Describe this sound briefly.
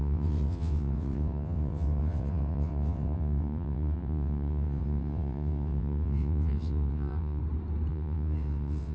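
Road noise inside a moving car's cabin.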